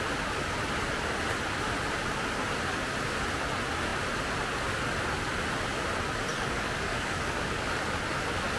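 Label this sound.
rain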